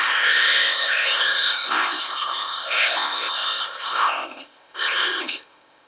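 Small dog giving long, wavering whining cries that slide down in pitch, about four in a row with short breaks between them.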